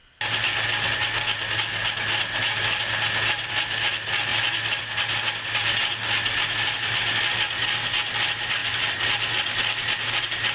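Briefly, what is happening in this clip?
Metal lathe running under power while its tool cuts a steel gear blank.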